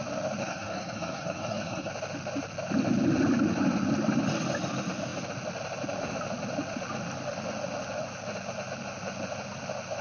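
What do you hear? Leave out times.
Underwater sound.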